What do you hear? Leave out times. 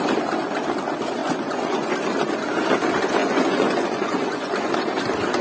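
A train of plastic toy trucks rolling over a bumpy dirt path, its wheels making a steady rolling noise.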